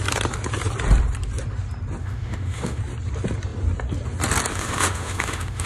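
Wrapping paper crinkling and rustling as a dog chews and paws at it, with louder crinkles about four to four and a half seconds in.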